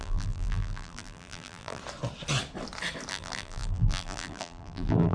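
A plastic lime-juice squeeze bottle being squeezed out: a run of irregular wet squirts and splutters as it empties. A louder, pitched sound comes near the end.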